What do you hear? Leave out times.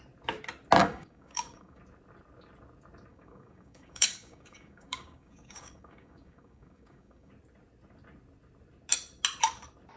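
A sauce bottle and its cap being handled over a salad bowl: sharp clicks and light knocks in three short clusters.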